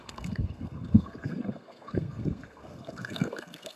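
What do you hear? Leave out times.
Water splashing and trickling.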